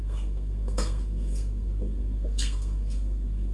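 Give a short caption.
Close-up mouth sounds of eating by hand: chewing with a handful of short sharp smacks and clicks.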